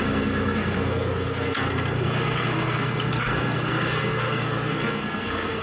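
Fishing boat's engine running steadily, with one sharp knock about one and a half seconds in and a few lighter clicks.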